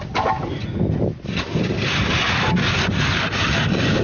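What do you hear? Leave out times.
Old pruning saw on a long wooden pole sawing and scraping through thick packed snow at a roof edge in rough rasping strokes, a homemade snow-removal tool cutting the snow load loose. The strokes come in three spells.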